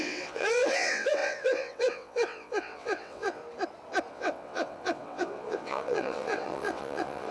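A person laughing hard and long, in quick rhythmic bursts of about three or four a second, with a louder outburst about half a second in.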